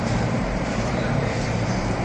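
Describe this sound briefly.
Steady background hum and room noise with no distinct events.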